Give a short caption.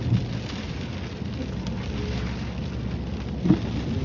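Rain falling on a moving car with low road and engine rumble, heard from inside the cabin, with a few sharp ticks.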